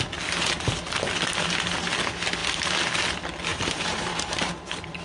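Newspaper wrapping being pulled apart by hand, crinkling and rustling in a dense run of crackles that eases off near the end.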